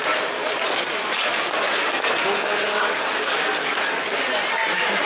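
Distant, unintelligible shouts and calls of rugby players on the pitch as they pack down for a scrum, over a steady hiss, with a few brief sharp knocks.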